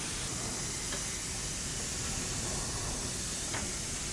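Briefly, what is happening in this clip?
Factory coating-line noise: a roller conveyor and machinery running with a few light metal knocks as pans are handled.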